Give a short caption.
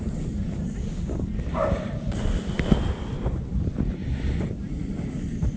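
A walker puffing and blowing, short hard breaths out over a steady low rumble of walking, ending with a brief "yeah" and a laugh.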